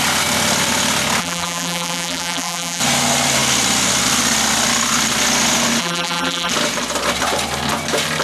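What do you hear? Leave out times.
Woodland Mills WC88 PTO wood chipper, driven by the tractor, running steadily.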